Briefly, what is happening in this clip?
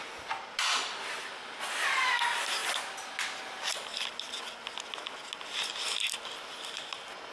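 Scattered sharp clicks and knocks from something being handled close by.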